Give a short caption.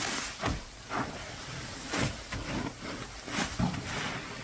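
Cleaning paste being worked by hand in a container.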